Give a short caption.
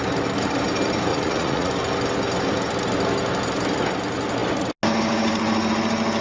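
Hydraulic pile hammer driving a steel sheet pile into the ground: a loud, steady, dense mechanical rattle.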